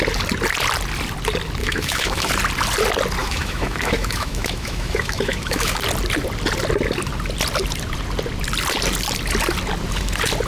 Plänterwald, Berlin, Germany - river Spree, lapping waves, concrete wall, wind
Sonopoetic paths Berlin